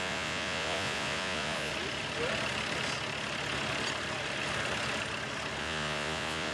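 Massey Ferguson 1200 articulated tractor's six-cylinder diesel running steadily under load while pulling a plough.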